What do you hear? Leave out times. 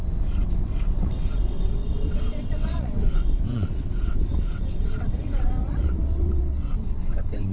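Road noise inside a moving car's cabin: a steady low rumble from the engine and tyres.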